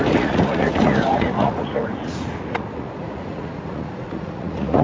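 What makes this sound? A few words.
freight train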